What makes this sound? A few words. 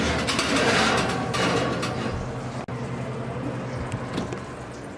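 oven rack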